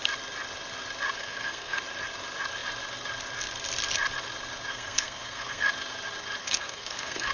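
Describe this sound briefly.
Analog-style static: a steady hiss with a faint hum under it, broken by scattered irregular crackles and pops.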